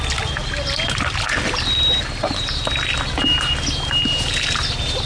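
Hands squelching and splashing in shallow muddy water, with scattered short wet clicks. Over this, birds give many short, high whistled notes at a few different pitches.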